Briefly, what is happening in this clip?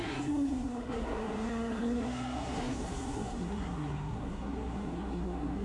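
Turbocharged 2JZ straight-six engine of a 1995 Toyota Soarer under way.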